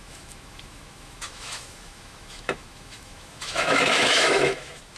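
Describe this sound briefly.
Desk handling sounds while painting a miniature with a fine brush.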